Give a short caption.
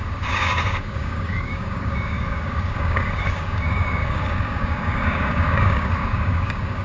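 Wind rushing over the camera of a paraglider in flight, a steady low buffeting with a few brief stronger gusts. Short beeps from the glider's variometer come and go, shifting in pitch, the climb signal heard while thermaling.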